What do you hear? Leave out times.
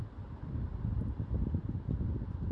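Uneven low rumble of wind buffeting the microphone, starting suddenly and gusting on and off.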